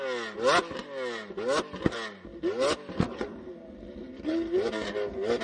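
Lamborghini Aventador LP700-4's 6.5-litre V12 free-revved while standing still: a run of quick, sharp blips about once a second, each falling straight back with crackles from the exhaust, with a short lull at about two-thirds of the way through.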